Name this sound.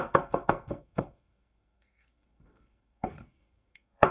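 cleaver chopping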